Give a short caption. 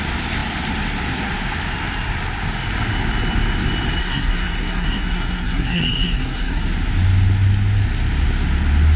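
Busy city street traffic: cars driving past at an intersection.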